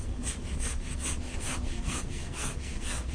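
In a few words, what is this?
pencil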